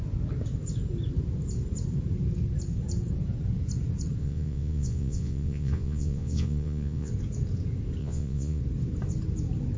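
Outdoor rural ambience: a steady high insect buzz and many short, high, falling bird chirps over a constant low rumble.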